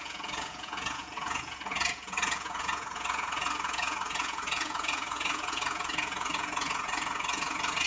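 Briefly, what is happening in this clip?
Sonalika DI 750 tractor's diesel engine running steadily under load while the mud-stuck rear wheel is driven onto a wooden log for grip.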